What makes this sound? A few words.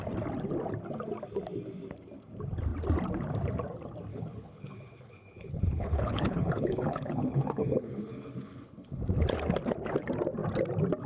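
scuba bubbles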